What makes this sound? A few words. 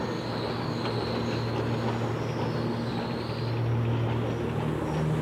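hum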